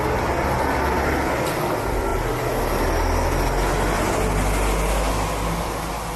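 A small cab-over flatbed truck driving past on a wet street: its engine rumble and tyre noise build up and are loudest about three and a half to four and a half seconds in, then fade as it moves away.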